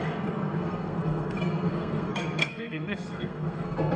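Cutlery clinking against a plate a few times, the loudest clink about two and a half seconds in, over a steady background din of the room.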